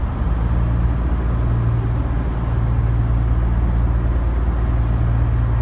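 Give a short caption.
Railway platform ambience.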